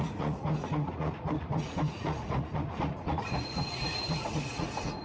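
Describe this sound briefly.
Baldwin-built narrow-gauge steam locomotive working under way.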